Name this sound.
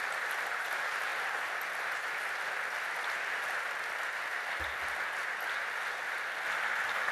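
audience applause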